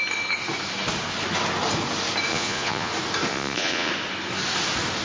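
Glass sparkling-wine bottles clinking and knocking as they are handled and fed through a disgorging machine, over the machine's steady hum. Near the end comes a short rush of hiss.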